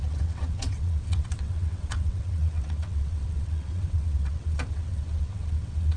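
About five light, sharp clicks at irregular moments, the clearest about a second in and near the five-second mark. They come from hands handling the plastic case of an Xbox 360 console, over a steady low hum.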